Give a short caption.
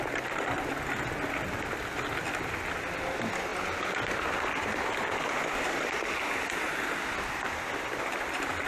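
Bicycle ridden over rough ground onto a dirt path covered in dry leaves: the tyres rolling and crackling over leaves and twigs, with frequent small clicks and knocks throughout.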